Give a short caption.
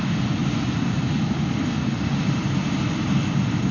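Boeing 737-800's CFM56-7B jet engines running at idle, a steady low rumble.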